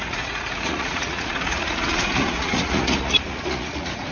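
Three-cylinder diesel engine of a New Holland 3230 tractor running as it drives close past with its trolley, getting louder between about two and three seconds in, over street traffic noise.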